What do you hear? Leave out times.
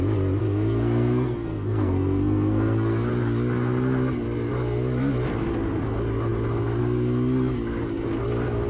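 Kawasaki KLX dirt bike's single-cylinder four-stroke engine under way.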